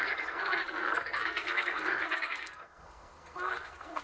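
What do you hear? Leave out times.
A chorus of water frogs croaking, their paired white vocal sacs inflated at the sides of the head.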